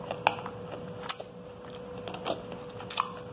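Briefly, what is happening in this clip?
Mouth chewing pomegranate arils, the hard seeds crunching in irregular small cracks and clicks, over a faint steady hum.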